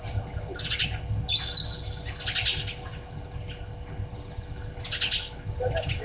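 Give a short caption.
Night insects trilling in a steady, fast pulse.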